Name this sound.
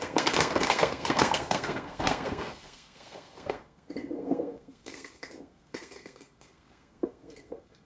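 cereal pouring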